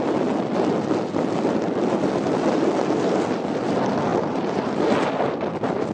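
Steady rushing wind noise on the microphone of a camera fixed to the outside of a moving car, with the car's tyre and engine noise mixed in underneath.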